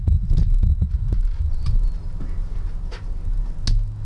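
Low, throbbing rumble with a few scattered soft clicks: handling noise from a handheld camera as it is moved along the wall.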